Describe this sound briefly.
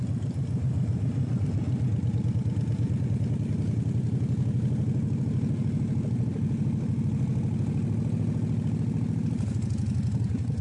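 Motorcycle engine running at low speed, heard from the rider's seat.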